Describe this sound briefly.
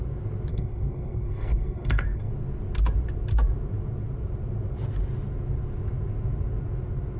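Typing on a computer keyboard.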